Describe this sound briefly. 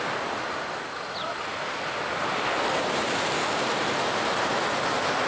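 Sea waves washing onto the beach.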